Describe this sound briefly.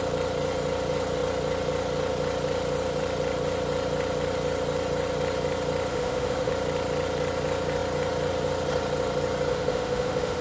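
2.5 HP portable air compressor running steadily as it pumps up its tank.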